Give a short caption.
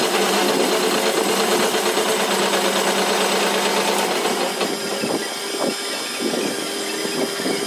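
Metal lathe running and turning down a steel trolley axle tube to bearing size, the cutting tool making a steady grinding hiss over the machine's hum.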